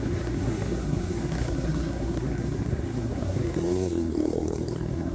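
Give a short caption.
Honda CRF250 dirt bike's single-cylinder four-stroke engine running hard while ridden, its revs rising and falling over and over.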